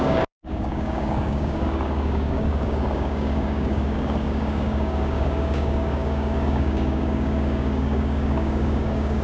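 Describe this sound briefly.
Skid steer loader engine running steadily.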